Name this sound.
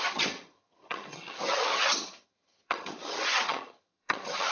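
hand plane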